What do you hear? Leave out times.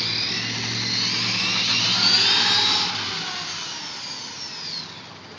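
Traxxas 1/16 Summit RC truck's electric motor and gears whining, the pitch rising and falling as it speeds up and slows.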